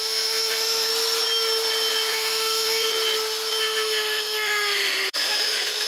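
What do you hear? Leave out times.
Electric rotary carving tool with a small burr bit grinding into hardwood, its motor whining steadily under a hissing cut.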